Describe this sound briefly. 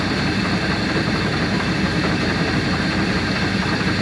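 Steady machine drone, like an engine idling.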